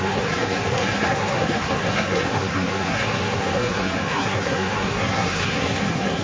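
SANY SR150C rotary drilling rig running steadily under load as it draws the auger up out of the bored-pile hole. A deep engine rumble runs under a slightly wavering whine.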